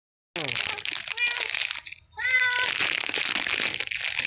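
A domestic cat meowing three times, the last call the longest, over steady crinkling and rustling noise.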